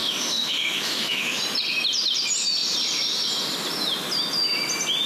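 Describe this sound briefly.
A chorus of small birds: many overlapping short chirps, trills and whistled calls, over a steady background hiss.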